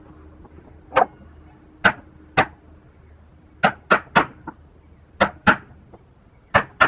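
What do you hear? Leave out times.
Ball-peen hammer striking the handle of a wood chisel driven into a small hardwood block, chopping out the waste of a joint by hand.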